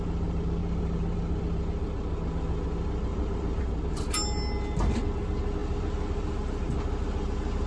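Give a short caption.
The diesel engine of a DMV93 dual-mode rail/road vehicle running steadily, with a few sharp clunks.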